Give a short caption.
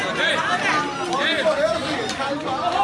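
Several people talking over one another in loose, overlapping chatter, with voices calling out now and then.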